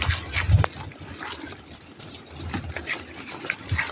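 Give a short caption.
Many hooves of a large flock of sheep and goats pattering and shuffling on a dirt road, a dense run of small clicks and thumps.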